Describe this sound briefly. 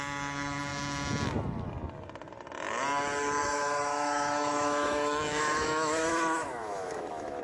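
Radio-controlled short-course truck's small two-stroke engine, revving in repeated bursts as it accelerates and slows, its high buzzing pitch sweeping up and down, with a few stretches of steady running at high revs.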